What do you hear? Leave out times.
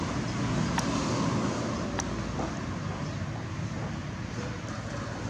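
A road vehicle passing by.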